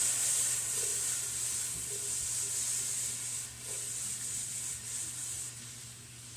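Steak strips sizzling in a frying pan. The sizzle fades away as the pan is held up off the burner.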